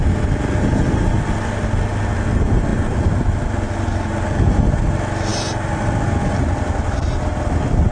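Motorcycle engine running steadily while riding, under dense rushing noise from wind on the helmet microphone. A brief hiss comes about five and a half seconds in.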